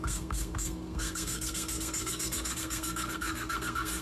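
Thick black felt-tip marker scrubbing back and forth on paper to fill in a solid area, the marker running out of ink. Quick separate strokes for about the first second, then a steady continuous scratching.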